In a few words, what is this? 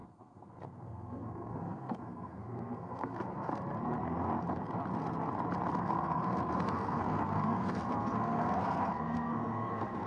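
ATV engine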